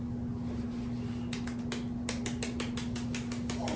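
Small plastic cinnamon spice bottle shaken hard over a cake, a quick even run of clicks about six a second starting about one and a half seconds in, the bottle running low on cinnamon. Under it a steady low hum.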